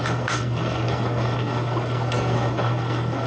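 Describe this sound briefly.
Small adhesive gems being lifted from their sheet with a pick-up tool and pressed onto card.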